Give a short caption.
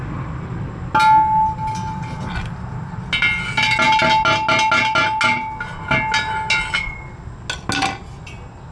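Hollow steel catalytic converter shell clinking and ringing as it is knocked and shaken to empty out its gutted insides.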